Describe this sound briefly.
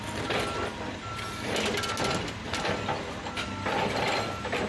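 Reversing alarm of a Volvo A25C articulated dump truck beeping steadily at one pitch as the truck backs up, over the low running of diesel engines.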